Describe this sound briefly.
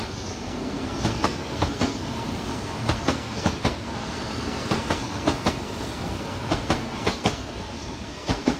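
Tokyo Metro 05 series commuter train pulling away and accelerating.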